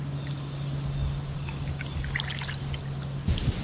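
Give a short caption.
Wooden paddle strokes in calm creek water: the blade dips and pulls, and water trickles and drips off it with small splashes.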